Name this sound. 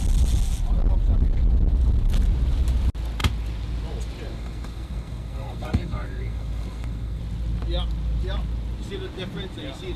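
boat engine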